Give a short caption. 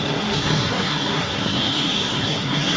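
Steady wash of city traffic noise with a constant high-pitched hiss over it.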